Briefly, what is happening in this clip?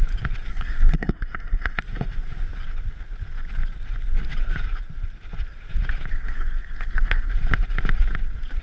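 Mountain bike riding over a rough, stony trail: a constant low rumble with frequent sharp knocks and rattles from the bike jolting over bumps, picked up through the handlebar-mounted camera.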